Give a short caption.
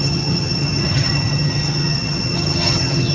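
Insects droning: a steady, unbroken high-pitched whine over a low rushing background noise.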